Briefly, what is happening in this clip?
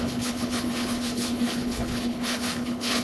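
Paint being brushed onto a paper journal page: repeated short, scratchy strokes. A steady low hum runs underneath.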